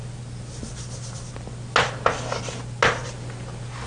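Chalk writing on a blackboard: after a quiet start, three short sharp chalk taps come about halfway through and near the end, over a faint steady low hum.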